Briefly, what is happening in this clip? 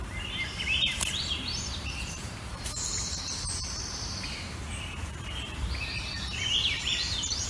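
Small songbirds singing faintly.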